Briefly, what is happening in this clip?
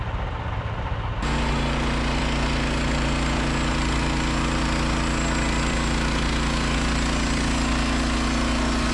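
An engine running steadily at idle.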